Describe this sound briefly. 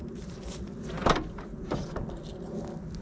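A car boot being unlatched and opened by hand, with a few short clicks and knocks.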